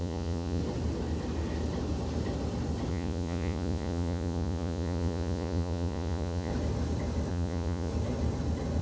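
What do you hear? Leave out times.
Pakistan Railways RGE-24 diesel-electric locomotive's engine running steadily at idle, a deep, even drone, heard up close.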